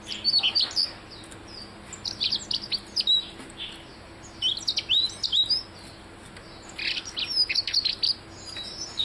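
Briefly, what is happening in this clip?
Caged blue-headed robin singing.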